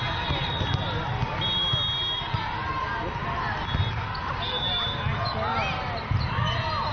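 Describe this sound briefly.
Busy hall full of volleyball courts: steady chatter of many voices, volleyballs being hit and bouncing on the hard floor, shoe squeaks, and several short referee whistle blasts from nearby courts.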